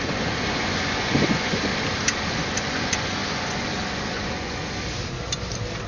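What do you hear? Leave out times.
Car driving slowly, heard from inside the cabin: steady engine and tyre noise.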